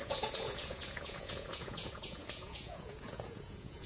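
An insect chirring steadily in a high, thin buzz that pulses about five times a second.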